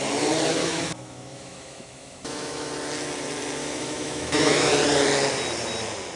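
DJI Mavic 4 quadcopter's motors and propellers: a rising whine as they spin up, then a steady hovering hum, then a loud stretch that fades near the end, in short segments joined by abrupt cuts.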